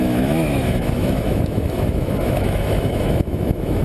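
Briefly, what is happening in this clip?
2019 Honda CRF450L's single-cylinder four-stroke engine running as the bike rides over sand dunes, its pitch rising and falling with the throttle.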